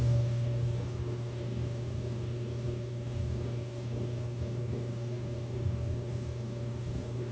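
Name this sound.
dryer motor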